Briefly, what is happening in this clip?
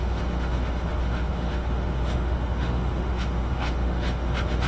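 Ink pen nib scratching on paper in a quick series of short shading strokes, faint.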